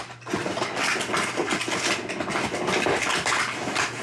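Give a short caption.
Small cardboard boxes being handled and packed into a larger cardboard box: a busy run of rustles, scrapes and clicks.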